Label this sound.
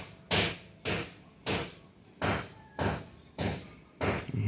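knocking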